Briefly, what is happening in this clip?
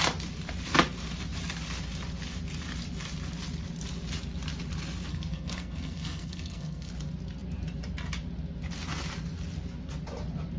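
Clear plastic packaging crinkling and rustling as it is handled, with scattered sharp clicks.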